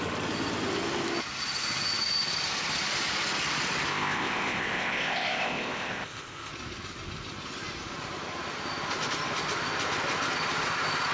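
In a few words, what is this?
miniature locomotive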